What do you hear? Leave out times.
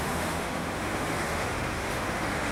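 Road traffic going by: steady engine and tyre noise from passing cars.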